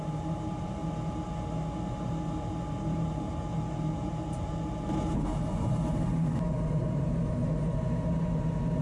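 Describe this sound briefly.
Goodman gas furnace's draft inducer motor spinning up with a rising whine that settles into a steady hum.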